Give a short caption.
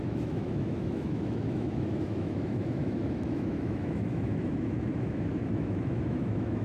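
Steady, deep roar of ocean surf and wind at a rocky shoreline, even throughout with no breaks or distinct events.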